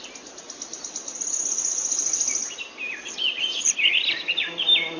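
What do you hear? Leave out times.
Birds chirping and calling in repeated bursts.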